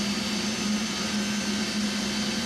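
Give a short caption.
Holz-Her Eco-Master 7120 CNC router running: a steady machine hum with a thin high whine above it and a few faint ticks.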